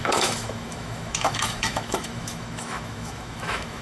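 Small clicks and taps from handling a circuit board and its metal clamp: one sharper click just after the start, then a few lighter ticks about one and a half seconds in.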